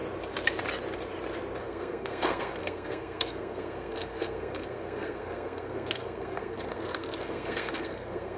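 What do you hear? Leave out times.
Crunchy bites and chewing of a crisp thin-crust cheese pizza slice.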